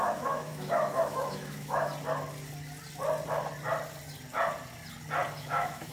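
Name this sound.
dog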